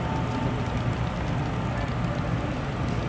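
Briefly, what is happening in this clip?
Steady background din of a crowded exhibition hall, with indistinct voices blended into an even noise.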